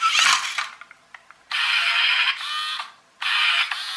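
Small electric motors and plastic gear trains of a toy RC car whirring in three short bursts, one burst near the start and two longer ones after that, as the radio transmitter's controls are pressed.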